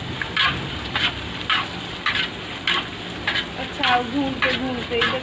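Golgappa puris deep-frying in hot oil in a kadhai, sizzling steadily, with a swish from the perforated skimmer pushing and turning them a little under twice a second.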